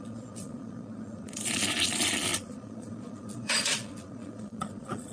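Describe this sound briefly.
Wire whisk beating thick pancake batter in a ceramic bowl: wet stirring with the metal tines ticking and scraping against the bowl, and a few sharper clinks.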